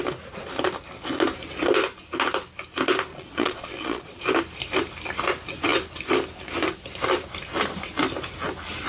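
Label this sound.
chewing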